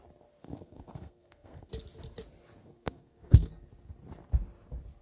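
Metal hooks and chain clinking and jingling as the load lashing on a firewood sled is handled, with a sharp click and a couple of dull thumps.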